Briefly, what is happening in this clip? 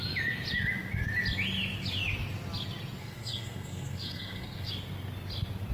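Small songbirds chirping.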